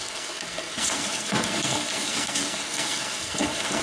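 Crackly rustling and handling noise with scattered sharp clicks and knocks, the loudest near the end, from hands working a small solar water pump, its hose clamp and its hose.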